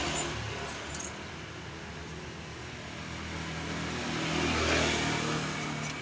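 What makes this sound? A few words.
vehicle engine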